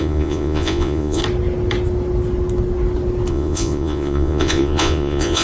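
Small irregular plastic clicks and taps from hands fitting tube clips onto the push-in connectors of a 1/4-inch solenoid shut-off valve, with a sharper click near the end. A faint steady hum runs underneath.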